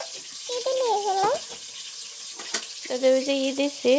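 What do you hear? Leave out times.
Green paste sizzling in hot oil in an aluminium pan as it is tipped in from a cup, a steady frying hiss throughout.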